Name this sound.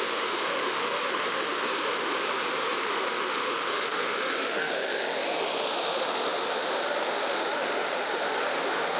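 noise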